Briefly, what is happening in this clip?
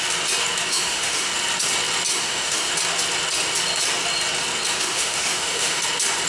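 Toy Erector set electric motor and its gearbox running steadily with a whirr.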